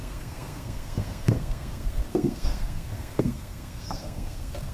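Water softly slapping against a kayak's hull, with a few light knocks and two short high chirps.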